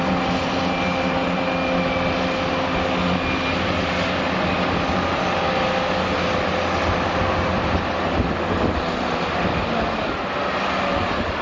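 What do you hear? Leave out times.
Liebherr R980 SME front shovel's diesel engine running under load while digging and loading, with a steady pitched hum.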